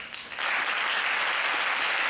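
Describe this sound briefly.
Audience applauding.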